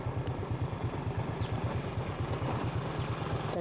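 A small engine running steadily at idle, with a rapid low chugging of about ten pulses a second.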